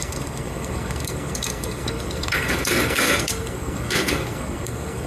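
Metal tongs and a steel rod clinking and clattering as they are handled and set down on the steel rim of a fire pit: a cluster of clanks about two and a half seconds in and another about a second later, with a few faint crackles from the fire.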